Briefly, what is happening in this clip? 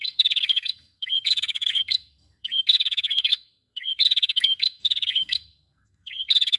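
Caged female prenjak calling over and over.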